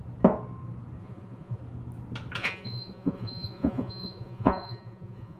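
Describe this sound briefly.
Spoon and spatula knocking and scraping against a glass mixing bowl while shaggy dough is worked, with several sharp clicks.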